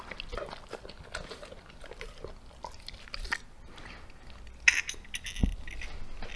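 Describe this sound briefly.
Doberman licking and chewing at a piece of raw meat held out by hand, a run of irregular wet smacking and mouthing sounds.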